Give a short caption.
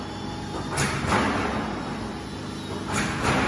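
Silo corrugated-sheet roll forming machine running.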